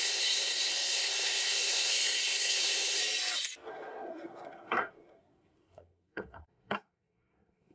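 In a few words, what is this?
band saw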